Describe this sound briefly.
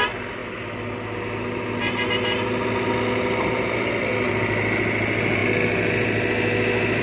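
Tracked hydraulic excavator's diesel engine running, its level rising and falling as the boom and bucket work under load.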